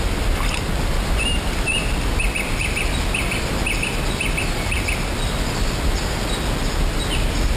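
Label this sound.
bird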